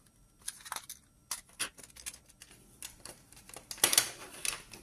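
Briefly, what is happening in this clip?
Plastic clicks and snaps as the white plastic housing of Eachine EV100 FPV goggles is pried apart from its circuit board and handled.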